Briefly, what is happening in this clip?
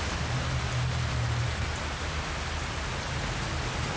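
A steady, rain-like hiss, with faint low tones underneath.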